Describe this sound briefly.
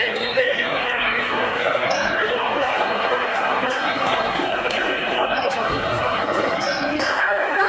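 Live game sound in a school gymnasium during a basketball game: many voices calling out over one another, with the ball bouncing on the hardwood floor, echoing in the hall.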